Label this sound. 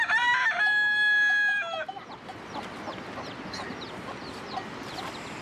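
rooster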